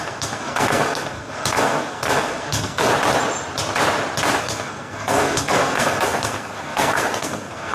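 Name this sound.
fireworks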